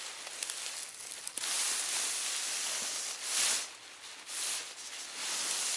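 A thin silicone-treated nylon tent fly rustling and swishing as it is handled and lifted while a pole is fed through its sleeve, swelling louder a few times.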